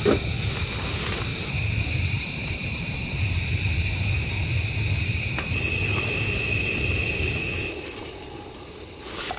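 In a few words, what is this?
kettle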